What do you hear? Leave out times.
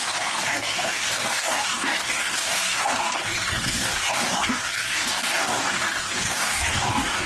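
Water spraying from a garden hose nozzle onto a tarp and into shallow water, a steady, loud spray.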